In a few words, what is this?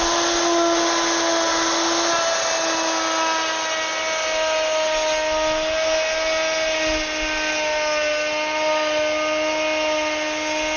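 router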